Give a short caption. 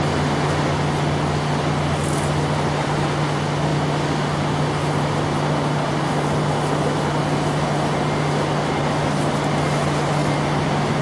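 A steady mechanical hum: a constant low drone under an even rushing noise that does not change.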